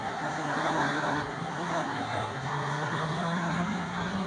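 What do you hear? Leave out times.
A vehicle engine running.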